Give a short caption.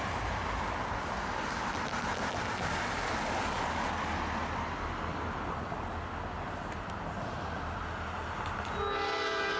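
Canadian National freight locomotive's chime horn sounding the grade-crossing signal: two long blasts, a short one and a final long one, over the low rumble of the approaching train.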